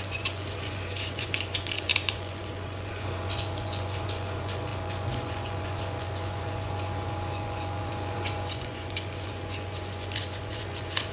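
Small knife trimming the root and papery skin off a whole garlic bulb: crisp little scrapes and snips in quick flurries during the first few seconds and again near the end, over a faint steady hum.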